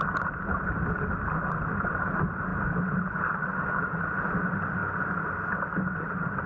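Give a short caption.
Steady rush of wind on the microphone and water hissing and splashing along a surfski's hull as it is paddled through choppy surf, with spray breaking over the boat.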